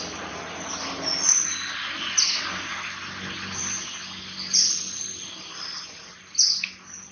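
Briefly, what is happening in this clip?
A bird calling over and over.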